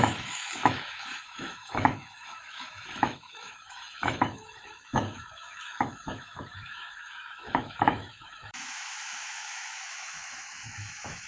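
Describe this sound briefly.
Sliced bitter melon and beaten egg sizzling in a nonstick frying pan, with frequent short clicks and scrapes of a silicone spatula stirring them.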